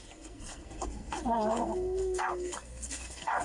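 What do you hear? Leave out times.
Local free-range chickens clucking and calling while feeding at a grain trough.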